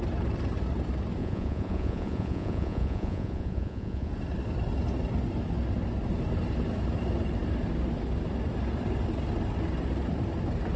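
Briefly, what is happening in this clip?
British Rail Class 37 diesel locomotive's English Electric V12 engine working under power, heard close from the coach behind.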